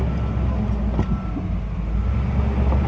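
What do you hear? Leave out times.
Heavy diesel engines of earthmoving machinery running steadily.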